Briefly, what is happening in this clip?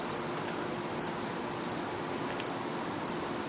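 Crickets chirping faintly.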